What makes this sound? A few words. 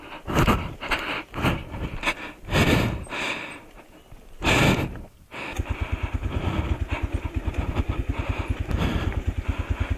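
breathing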